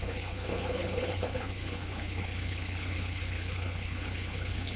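Crane's engine idling steadily, a low, even hum.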